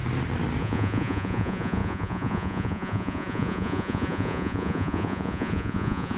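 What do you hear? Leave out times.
Steady, dense din of a packed street crowd at a torchlit procession, with a low rumble underneath and no single sound standing out.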